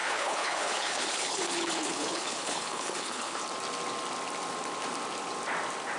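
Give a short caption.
Hot oil sizzling and bubbling as food deep-fries in large pots.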